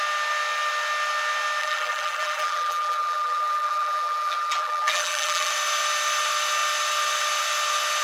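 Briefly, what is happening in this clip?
Metal lathe running as it turns a steel barrel tube, a steady high whine over a hiss.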